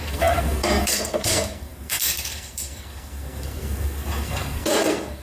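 Scattered clicks and knocks of a large pot of sugar syrup being set on a gas stove and the stove being worked, a handful of sharp strikes spread out, the loudest near the end, over a low steady hum.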